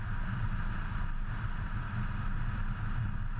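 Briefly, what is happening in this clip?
BMW E92 M3 driving at a steady speed on a mountain highway: a constant low drone with wind and road rush, picked up by a camera mounted on the hood.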